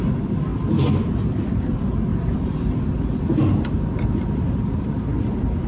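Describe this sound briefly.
Steady low rumble of a moving vehicle.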